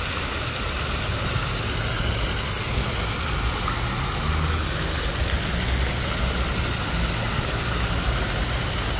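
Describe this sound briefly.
Fountain jets splashing into a stone basin: a steady rush and hiss of falling water, with a low rumble underneath.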